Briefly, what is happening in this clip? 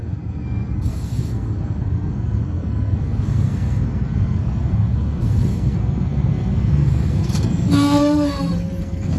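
A train passing close by: a steady rumble of wheels and running gear on the rails.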